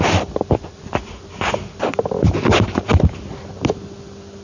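Irregular run of sharp clicks and taps from a computer mouse and desk being handled close to the microphone, stopping about three and a half seconds in, over a faint steady electrical hum.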